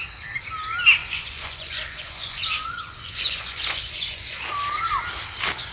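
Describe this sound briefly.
Morning bird chorus.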